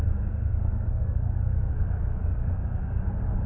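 Low, steady rumble of a freight train passing slowly. Near the end a rising engine note starts up.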